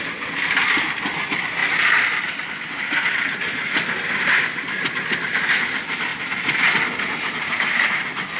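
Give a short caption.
1918 London concrete mixer running under its hit-and-miss Novo engine: the gearing and drum clatter steadily.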